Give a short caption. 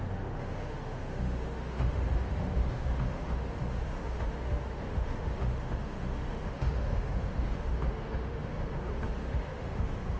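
Eurocopter EC145 helicopter running on the ground with its main rotor turning: a steady high turbine whine over dense, heavy rotor and engine noise.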